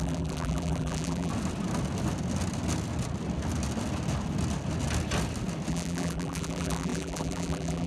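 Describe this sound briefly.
Narrow-gauge slate wagons freewheeling downhill under gravity with no locomotive: a steady rumble and rattle of steel wheels on the rails, with an occasional click.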